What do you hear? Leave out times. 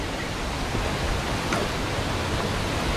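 Steady wind noise.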